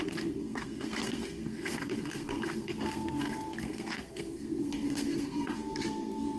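Plastic spoon stirring and scraping through milk in a plastic bowl: light, irregular clicks and scrapes against the bowl. A brief low voice-like sound comes near the end.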